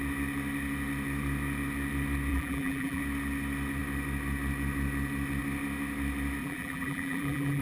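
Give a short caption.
Paramotor engine and propeller running steadily under power, heard close up from on board.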